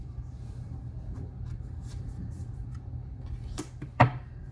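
Oracle cards handled on a wooden table: faint scattered ticks of cards being touched and slid, then two sharper taps near the end, over a steady low hum.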